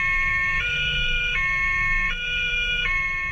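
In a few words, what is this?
police siren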